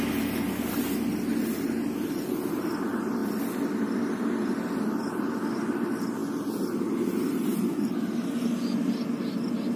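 Rice combine harvester's engine running steadily.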